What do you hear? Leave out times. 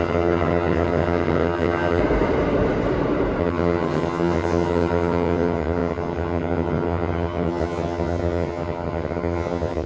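R46 subway train pulling into an underground station, a steady rumble of wheels on the rails with a whine that falls slowly in pitch as the train slows.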